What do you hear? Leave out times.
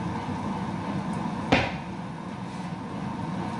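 Garlic, onion and chilies frying in a pan with a steady sizzle.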